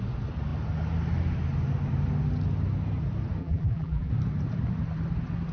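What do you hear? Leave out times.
Steady low rumble of a motor vehicle's engine running close by. Faint papery flicks of Bible pages being turned over it.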